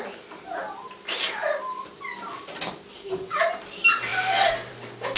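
High-pitched wordless vocal cries from a girl, with squeals, whimpers and giggles that bend up and down in pitch. A steady low hum starts about three-quarters of the way through.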